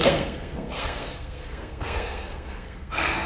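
Heavy, hard breathing from an athlete partway through a timed workout, with loud rushing gasps and exhales about once a second.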